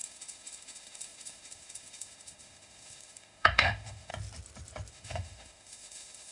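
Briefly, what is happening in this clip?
Soft scratchy brushing of a paintbrush over a gilded glass bottle, sweeping off the excess gilding flakes.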